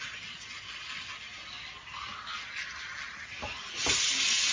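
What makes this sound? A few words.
water tap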